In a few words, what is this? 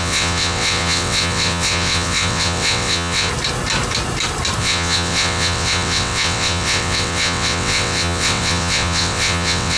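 oven timer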